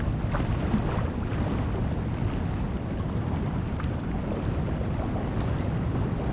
靜浦村, Fengbin Township - Sound tide
Sound tide, Small pier, sound of the waves
Zoom H2n MS+XY